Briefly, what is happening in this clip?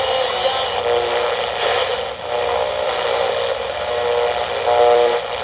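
Thin, old-radio-sounding static: a dense hiss with faint snatches of tones and voices drifting in and out.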